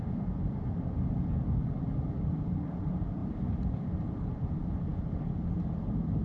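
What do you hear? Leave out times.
Steady low rumble of background noise.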